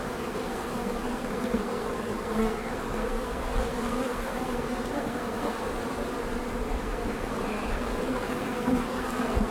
Soundscapes > Nature
In the bee box1 - swarm of bees stereo
Very close to the beehive... Only got one stitch :-) "sum, sum, sum" Some birds in the background.